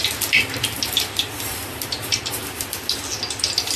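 Cooking oil heating in a kadhai over a gas flame, crackling with scattered small pops over a steady low hiss.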